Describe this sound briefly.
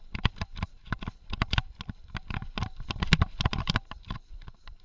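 Mountain bike riding fast over a bumpy dirt singletrack: a continuous, irregular clatter of knocks and rattles from the bike over roots and rocks, over a strong low rumble from tyres on dirt.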